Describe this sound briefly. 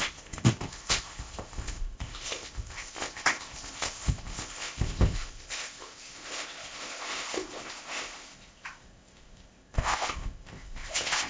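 Crinkling and rustling of cardboard boxes and foil trading-card packs being handled, opened and torn open by hand.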